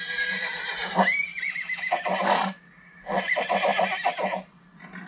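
Horse whinnying twice, each a long, wavering high call, the first one longer; a third begins just at the end.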